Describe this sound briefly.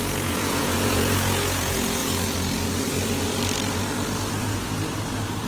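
Engines of several small kart-size winged dirt-track racing cars running laps.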